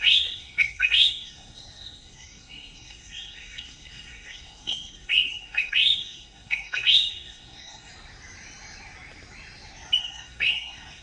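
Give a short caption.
Birds calling.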